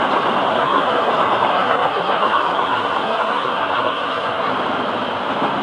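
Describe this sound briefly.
Florida East Coast Railway intermodal freight train's double-stack container well cars rolling past at about 40 mph: a loud, steady rumble of steel wheels on the rails.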